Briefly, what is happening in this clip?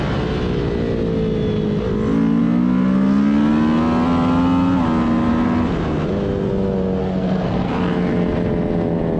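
Kawasaki Ninja 400cc sport-bike engine under hard riding, its pitch repeatedly climbing and falling with throttle and gear changes, heard close up from a handlebar-mounted camera over steady wind rush.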